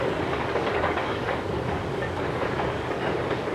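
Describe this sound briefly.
Steam-hauled excursion train behind Southern Railway #154 rolling along the track, a steady noise from wheels on rails that keeps an even level throughout.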